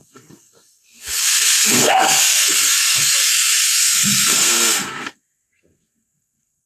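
A steady hiss that starts about one and a half seconds in and cuts off abruptly some four seconds later. Over it a playing puppy gives two short yaps, a louder one early in the hiss and a shorter one near its end.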